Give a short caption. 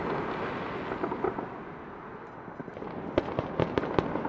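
Fireworks going off.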